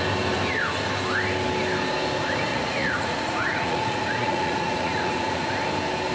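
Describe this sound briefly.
CIMTECH 1325 CNC wood router running: a steady whine, with short whines that repeatedly rise and fall in pitch as its axis motors speed up and slow down.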